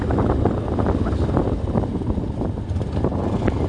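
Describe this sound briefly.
Bajaj Pulsar motorcycle running along the road, a steady low engine rumble heard from the rider's seat.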